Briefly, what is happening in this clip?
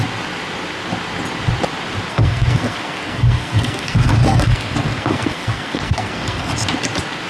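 Irregular light knocks and clicks of the plastic hexapod frame and its servo wires being handled, as the servo connectors are pushed onto the controller board's pins.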